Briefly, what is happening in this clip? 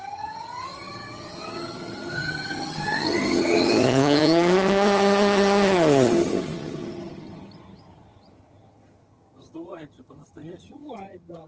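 Pair of brushless electric motors driving coaxial 30-inch propellers, run up to maximum thrust.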